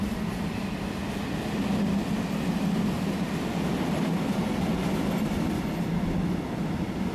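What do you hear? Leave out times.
Freight train's high-sided wagons rolling past at speed, a steady loud rumble of wheels on rail with clickety-clack over the joints.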